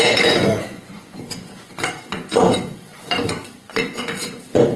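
Metal castings of a 1/8 scale Bettendorf railway truck clinking and knocking against each other and on a wooden workbench as the side frames and bolster are handled and fitted together. The knocks come singly and unevenly, about half a dozen, the loudest about halfway through.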